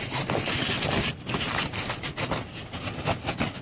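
Trading cards in plastic toploader holders being handled and stacked on a tabletop: faint light clicks and plastic rustling, busiest in the first second or so, then sparse taps.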